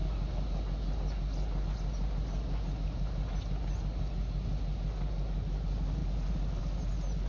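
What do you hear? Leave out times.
Steady, loud low engine rumble with a fast even pulse, unchanging throughout.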